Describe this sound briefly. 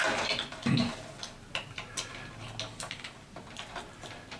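Scattered light clicks and taps from small plastic parts being handled: a glue bottle and a 3D-printed servo tray being fitted into the wing.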